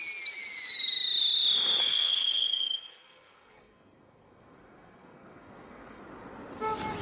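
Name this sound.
firework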